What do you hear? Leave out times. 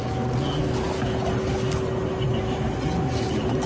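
Steady electrical hum of shop equipment, with a few light clicks and knocks.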